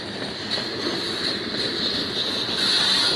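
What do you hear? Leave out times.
Freight cars of a long manifest train rolling past close by: steady rumble and clatter of steel wheels on the rail, over a constant high-pitched squeal from the wheels.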